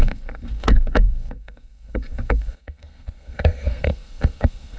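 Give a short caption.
Irregular sharp knocks and scuffs close to the microphone.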